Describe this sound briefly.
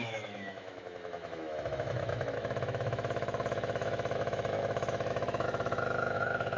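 Tuned MBK Booster scooter's 70cc two-stroke Minarelli engine revved in three short throttle blips, each note sweeping up and falling back.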